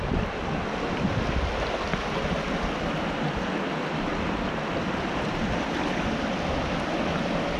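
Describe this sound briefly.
Steady rush of the Pedernales River flowing over limestone ledges and through rock channels, with wind buffeting the microphone.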